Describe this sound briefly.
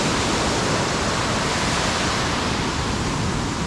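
Ocean surf breaking and washing up the sand, a steady rushing noise.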